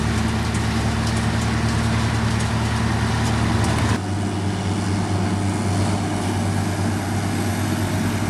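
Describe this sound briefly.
Heavy diesel farm machinery running steadily during a silage harvest.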